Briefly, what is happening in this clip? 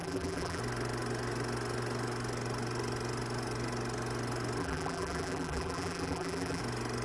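A film projector running, giving a steady mechanical hum and whir that does not change.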